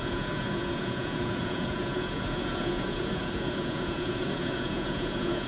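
CNC lathe turning a metal part under flood coolant: a steady machine hum from the spindle and cut, with a thin high whine that dips slightly near the end.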